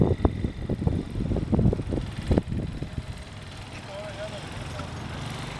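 A motorcycle engine running at low revs. In the first half it is broken up by irregular voices and knocks; from about halfway it settles into a steady hum.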